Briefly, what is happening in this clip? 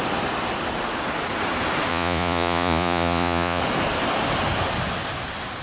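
Sea surf washing onto a beach.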